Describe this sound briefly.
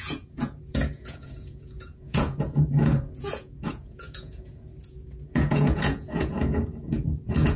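A wrench clinking and knocking against the metal fittings of a braided steel water supply hose as the connection under a toilet tank is tightened: irregular clusters of sharp metallic clicks with short pauses between them.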